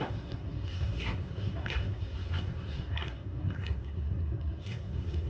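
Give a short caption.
A person biting into a chicken Big Mac and chewing it.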